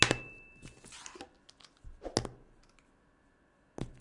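Plastic felt-tip markers being set down one by one on a paper coloring sheet. There is a sharp knock just after the start, followed by a short ringing tone, then a brief rustle about a second in, and another knock a little over two seconds in.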